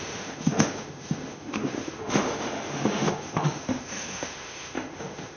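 Cardboard lid being slid and lifted off a long cardboard box, with cardboard scraping and rubbing and a few sharp knocks, the sharpest about half a second in.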